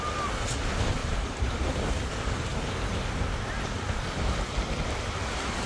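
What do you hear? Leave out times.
Steady wash of ocean surf breaking on the beach, with wind buffeting the phone's microphone in low rumbles.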